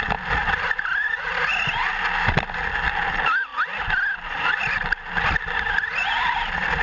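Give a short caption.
Onboard sound of a Traxxas Slash 4x4 electric RC truck running on a 6-cell NiMH pack: the motor and gear whine rises and falls over and over with the throttle. Under it is the steady noise of the tyres and chassis on the dirt, with scattered knocks from bumps.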